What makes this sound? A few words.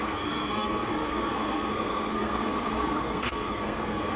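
jet engine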